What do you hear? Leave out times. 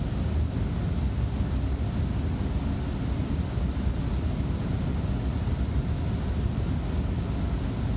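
Steady, very loud noise of a data centre: many server cooling fans and the room's air handling running constantly, an even whooshing without breaks or changes.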